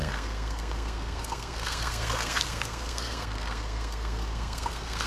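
Steady rush of flowing stream water with a low rumble underneath.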